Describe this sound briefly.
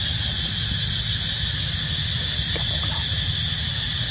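Steady high-pitched droning of an insect chorus.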